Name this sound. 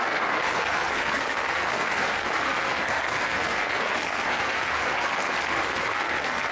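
audience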